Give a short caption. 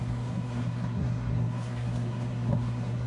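Steady low hum of an electric fan running, with faint small sounds from a litter of puppies nursing at their mother.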